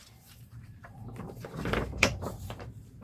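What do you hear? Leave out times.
Art book pages being turned and handled: several soft paper swishes and rustles.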